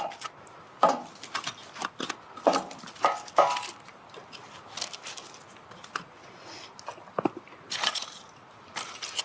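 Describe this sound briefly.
Irregular metallic clinks and knocks of camp gear and firewood being handled while a campfire is prepared.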